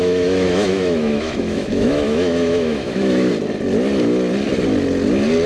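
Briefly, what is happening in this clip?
Dirt bike engine revving up and down over and over, the throttle worked in short bursts as the bike picks its way over loose rock.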